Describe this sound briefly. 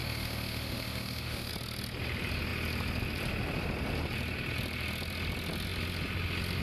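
Tractor diesel engine running steadily, heard close up from the driver's seat as the tractor drives over the field.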